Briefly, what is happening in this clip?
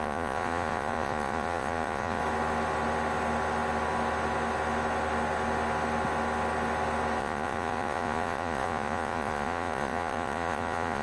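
A small motor running with a steady hum and buzz.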